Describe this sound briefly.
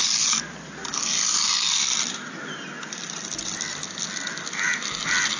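Tiny 1:64-scale remote-control car's small electric motor and gears whirring, its tyres rasping over rough concrete.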